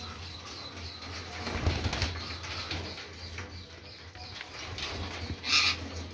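Indian ringneck parakeets in an aviary, rustling and fluttering their wings on the perches, with one short, loud squawk about five and a half seconds in.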